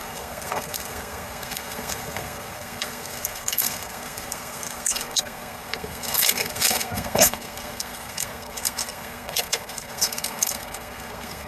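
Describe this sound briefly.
Scattered small clicks, taps and light clinks of hands handling balsa strips and small tools on a wooden workbench.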